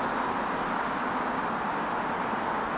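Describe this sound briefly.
Steady road traffic noise, a continuous wash of passing cars that grows slowly louder.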